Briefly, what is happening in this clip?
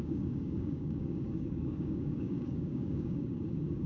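Steady cabin noise inside a Boeing 737-800 in flight: a dense, even low rumble of its CFM56-7B jet engines and the air rushing past the fuselage.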